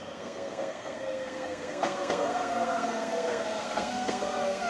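JR Shikoku 7200 series electric train running along the station platform, its motors giving a whine that slowly falls in pitch. From about two seconds in, its wheels clack over the rail joints in pairs.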